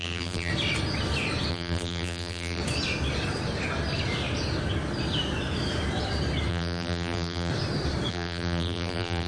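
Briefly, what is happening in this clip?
Many short, high bird chirps over a steady background noise.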